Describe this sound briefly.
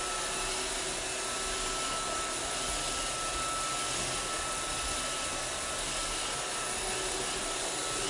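Steady whirring hum of a small appliance motor, with a few soft knocks.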